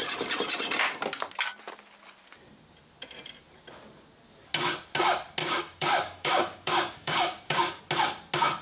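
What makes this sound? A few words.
hacksaw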